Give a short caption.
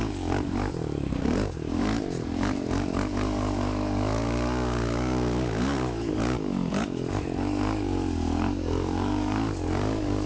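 Yamaha Raptor 700R's single-cylinder four-stroke engine revving and easing off again and again as the quad climbs and turns through loose sand, its pitch rising and falling throughout.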